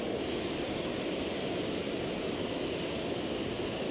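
Water pouring over a low dam into the river below, a loud, steady rush of churning whitewater.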